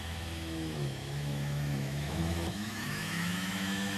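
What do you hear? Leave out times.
Total TG501032 mini grinder (rotary tool) running through its flexible shaft while its bit works into a wooden board. Its motor whine dips and recovers in pitch several times as the bit bears on the wood.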